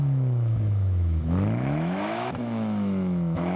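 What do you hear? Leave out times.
A car engine being revved again and again.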